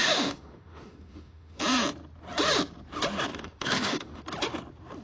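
Axial RC rock crawler's electric motor and drivetrain whining and rasping in about seven short throttle bursts, the pitch bending up and down in each, as it churns in deep mud.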